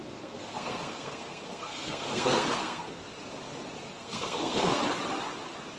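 Small waves breaking and washing up a sandy beach, with two louder surges of surf, about halfway through and near the end.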